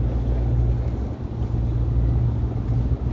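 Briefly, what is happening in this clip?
Wind buffeting the microphone.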